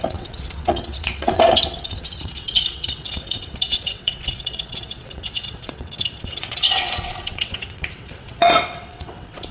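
Hot ghee crackling and spitting in an aluminium kadhai on a gas burner, with a couple of light knocks. Near the end there is a sharp metallic clatter as the chopped cashews, almonds and pistachios are tipped into the pan.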